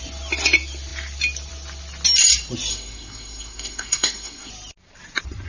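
Metal tools and drum-brake parts clinking as they are handled, with a few short clinks and one loud, sharp one about two seconds in, over a low steady rumble that stops near the end.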